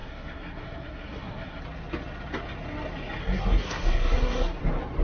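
Inside the cab of a TNSTC bus: the diesel engine and road noise run steadily, then about three seconds in come heavy low rumbles and thuds as the bus moves through the toll plaza.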